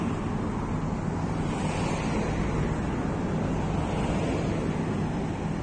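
Wind on the microphone over street traffic, making a steady, even rush with no distinct events.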